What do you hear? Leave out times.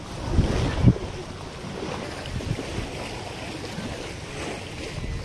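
Wind blowing across the microphone over small waves lapping at a rocky shore.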